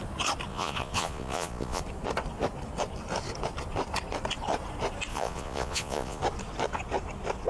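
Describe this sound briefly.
Close-up chewing and mouth smacking while eating squid, with many short wet clicks.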